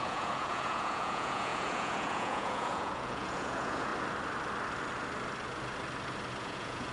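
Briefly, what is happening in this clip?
Airbus A320-216 on final approach with its landing gear down, its CFM56 jet engines making a steady rushing roar.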